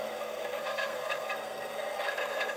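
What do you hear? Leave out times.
Bandsaw running with a steady motor hum while its blade cuts through a round log, the sawing noise rising and falling as the wood is fed.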